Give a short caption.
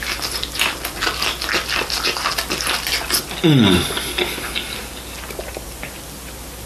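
Close mouth sounds of eating: biting and chewing corn on the cob, with many sharp wet clicks and crunches.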